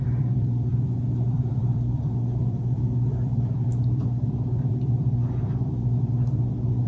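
A steady low hum, with a few faint light clicks near the end.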